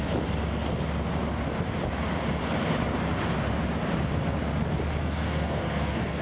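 Wind buffeting the microphone: a steady, fairly loud rush with a constant low rumble underneath.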